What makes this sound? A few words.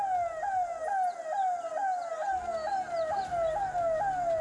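siren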